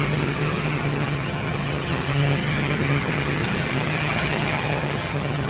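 Steady low rumble of a motor vehicle and street traffic, with a wavering low hum.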